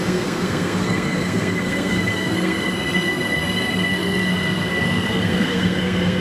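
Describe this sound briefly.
Train running at the station, a steady rumble with high steady whines and a tone that rises slowly in pitch as it gathers speed.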